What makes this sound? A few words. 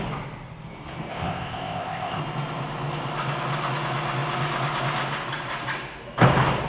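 wire weaving machine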